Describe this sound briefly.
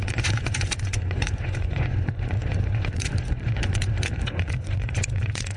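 Mountainboard's pneumatic tyres rolling fast over grass and dirt, heard from a camera mounted on the deck: a loud continuous rumble with frequent knocks and rattles from the board bouncing over the rough ground.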